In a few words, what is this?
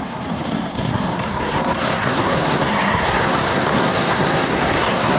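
torch flame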